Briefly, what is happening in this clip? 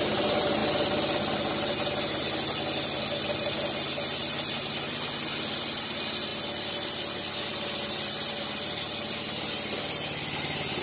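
Small petrol engine of a Dack SMP 13/85 portable bandsaw mill running steadily while its drive belt is slackened and the band blade winds down.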